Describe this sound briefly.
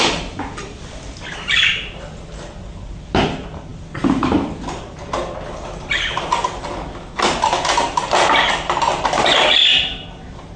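A wire budgie cage rattling and clattering in quick clusters as it is tilted and handled, with a few short budgie chirps.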